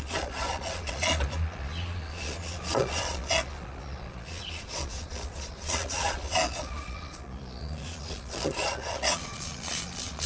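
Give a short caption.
Kitchen knife slicing raw beef heart on a wooden cutting board: repeated rasping strokes of the blade through the meat, with three sharp knocks as the blade strikes the board.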